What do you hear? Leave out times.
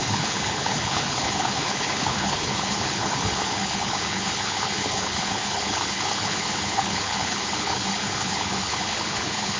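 Hoover Dynamic Delicate 40 washing machine filling with water: a steady hiss of water running in, over a low steady hum.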